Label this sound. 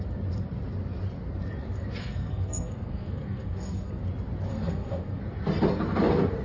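hum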